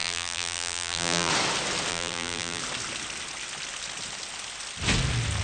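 Heavy rain pouring steadily, swelling briefly about a second in. About four and a half seconds in, a loud, deep roll of thunder breaks in over the rain.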